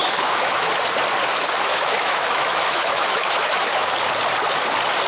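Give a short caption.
A rocky stream running over stones, a steady, even rush of flowing water.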